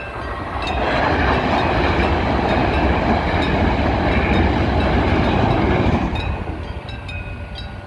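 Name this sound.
train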